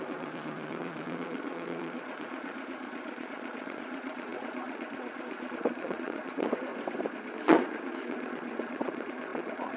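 Car engines running out on the track, a steady drone heard from trackside. In the second half there are several knocks and one sharp clack about seven and a half seconds in.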